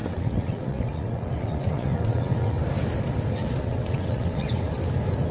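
Insect chirping in three short trains of high, evenly spaced pulses, each under a second long, over a steady low rumble. There is a brief bump just after the start.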